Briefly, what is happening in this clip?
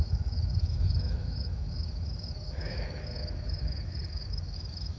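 Insects chirping in a steady, high-pitched pulsing trill, faint, over a low rumble.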